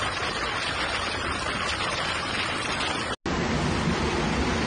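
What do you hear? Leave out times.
A steady rushing noise with no distinct events.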